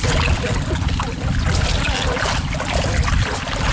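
A small fishing boat's engine running steadily under way, a continuous low rumble with fast, even pulses.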